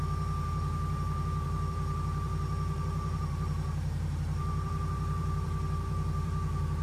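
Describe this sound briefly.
Ford E-Series van engine idling with the hood up, with a steady high-pitched whine over the deep engine note: the whining noise being listened for.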